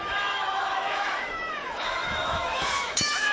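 Arena crowd shouting and cheering. About three seconds in, a boxing ring bell rings out with steady ringing tones, ending the round.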